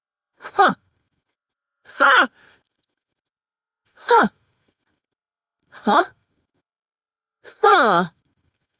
Sampli Ha
cry, female, Ha, shout, voice